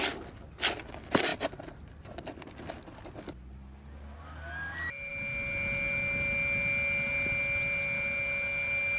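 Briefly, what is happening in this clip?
Several knocks and a clatter.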